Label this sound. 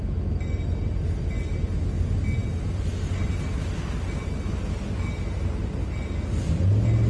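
diesel locomotive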